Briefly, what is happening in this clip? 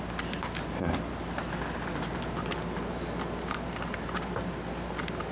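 Scattered light clicks, taps and scratches of a kitten's claws and paws on a laptop lid and on the camera.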